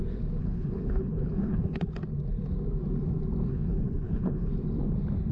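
Steady wind noise rumbling on the microphone while riding along a street, with a couple of sharp clicks about one and a half seconds in.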